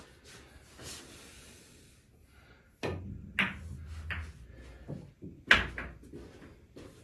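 Pool balls during a shot on a pool table: sharp clicks of the cue striking the cue ball and balls colliding, with a low rumble of a ball rolling on the cloth, then a few softer knocks as the object ball is pocketed and the cue ball comes off the rails. The loudest click comes a little past five and a half seconds in.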